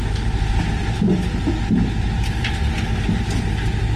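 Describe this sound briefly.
Steady low mechanical rumble like a running engine.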